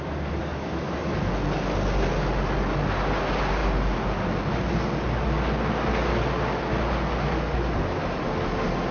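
A loud rushing noise with a deep low rumble that comes in about one and a half seconds in and drops away near the end.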